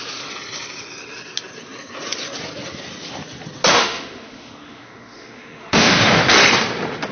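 A 1.75-inch salute firework shell fired from a mortar tube: a sharp bang of the lift charge about three and a half seconds in, then about two seconds later two very loud bangs half a second apart as the salute breaks overhead.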